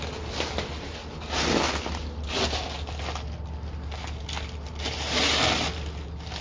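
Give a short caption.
Footsteps crunching and rustling through dry fallen leaves in several bursts.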